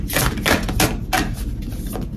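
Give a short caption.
Deck of astrology cards being shuffled by hand: runs of quick, sharp card clicks and slaps in several bursts with short pauses between.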